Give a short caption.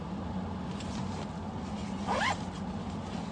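Zipper on the inside pocket of a Coach signature-canvas handbag being worked open and shut.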